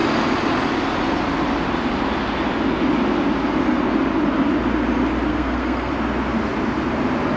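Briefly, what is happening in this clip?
Boeing 787-10's twin Rolls-Royce Trent 1000 turbofans running at takeoff thrust: a steady, loud jet rumble as the airliner lifts off and climbs away.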